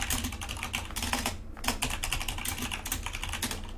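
Fast typing on a computer keyboard: a quick, steady run of key clicks with a brief pause about one and a half seconds in.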